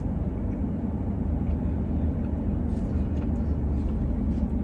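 Steady low rumble of a car idling, heard from inside its cabin, with a few faint small crackles from a biscuit being broken apart.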